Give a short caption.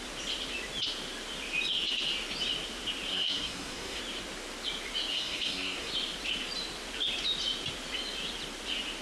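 Background bird chorus: many small birds chirping and singing in quick, high notes throughout.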